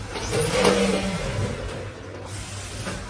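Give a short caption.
Popcorn pouch-packing machinery with a multihead weigher, running over a steady hum.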